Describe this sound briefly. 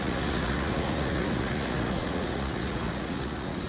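Helicopter in flight, heard from inside the cabin: a steady, loud engine and rotor drone that holds unchanged throughout.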